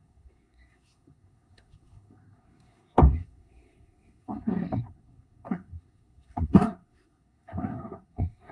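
Spatula scraping and knocking against a glass measuring cup and jar while the last of a cream is scraped out. Two sharp knocks, about three and six and a half seconds in, stand among several short scraping sounds.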